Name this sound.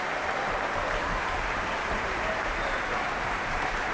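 applause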